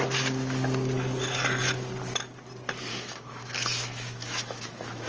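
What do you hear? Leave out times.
Metal tools clinking and scraping as an oil filter wrench is handled to loosen a spin-on oil filter, over a low steady hum.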